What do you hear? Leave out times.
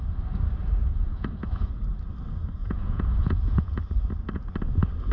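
Snowboard sliding and carving over chopped-up snow: a continuous scraping hiss broken by many short scrapes and knocks. Heavy low wind rumble on the microphone from riding at speed runs under it.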